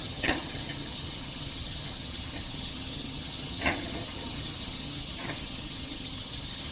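Four sharp knocks at uneven intervals, each with a short ring, over a steady high hiss.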